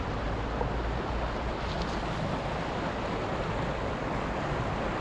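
Fast-flowing glacial meltwater stream rushing steadily.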